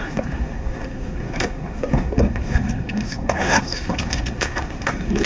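Sealed cardboard trading-card hobby boxes being picked up and shifted on a table, with rustling of their plastic wrap and irregular sharp taps and clicks, the loudest near the end.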